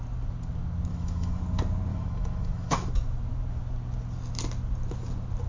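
A metal key slitting packing tape and a cardboard box being pried open: light scraping with a few sharp cardboard clicks and snaps, over a steady low hum.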